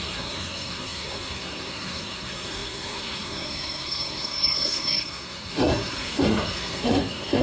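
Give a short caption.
Saddle-tank steam locomotive hissing steam.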